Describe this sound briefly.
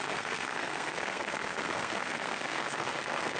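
Steady heavy rain: a dense, even patter of drops on plastic rain ponchos and surrounding vegetation.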